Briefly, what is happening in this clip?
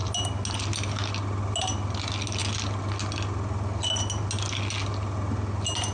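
Ice cubes being spooned out of a glass bowl and dropped into glass tumblers: a long run of irregular sharp clinks of ice on glass and spoon, over a steady low hum.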